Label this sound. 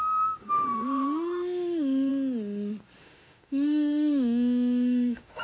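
whistling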